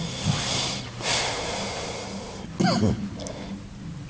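A man breathing, two soft breaths, then one short cough a little under three seconds in.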